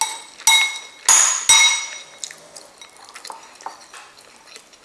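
Metal spoon knocking and scraping against a ceramic bowl: three sharp clinks that ring in the first two seconds, then quieter small scrapes and clicks.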